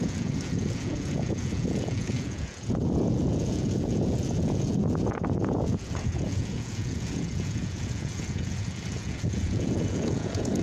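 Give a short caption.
Wind buffeting the microphone of a handlebar-mounted phone on a moving bicycle: a loud, low rumble that swells and eases in gusts.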